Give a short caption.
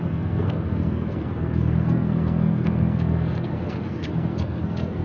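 A steady low engine hum from an unseen motor.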